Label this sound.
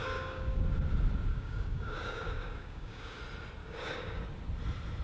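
breathing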